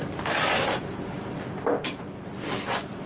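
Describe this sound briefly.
Pneumatic die grinder starting up with a high whine, wavering in pitch as it comes up to speed.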